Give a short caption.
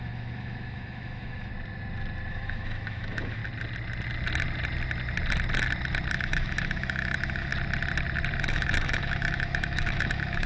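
Motorcycle engine running at a steady road speed.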